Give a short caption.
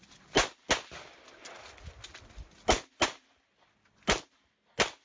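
Glock pistol shooting a course of fire.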